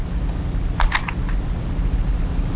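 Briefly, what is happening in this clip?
Hot glue gun's trigger feed clicking as glue is squeezed out.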